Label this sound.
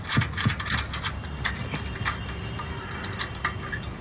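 exhaust tip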